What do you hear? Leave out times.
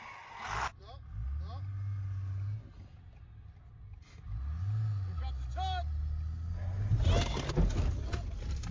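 A vehicle engine running and revving up and down in steps, heard inside a pickup's cab during a snow recovery tow on a rope.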